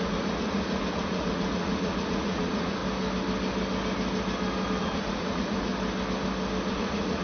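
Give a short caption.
DE10 diesel-hydraulic locomotive's V12 diesel engine idling at a standstill: a steady, unchanging hum with a higher steady drone above it.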